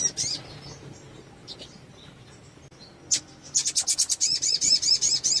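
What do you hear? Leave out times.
Female olive-backed sunbird calling.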